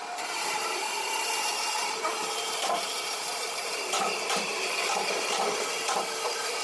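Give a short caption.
Bandsaw cutting a curve through a thick wooden slab, with a steady scraping of the blade in the wood and scattered clicks.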